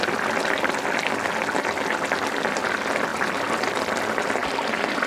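Hilsa and taro curry bubbling steadily in a frying pan, a dense patter of small pops from the thick gravy as it simmers through its last minutes of cooking.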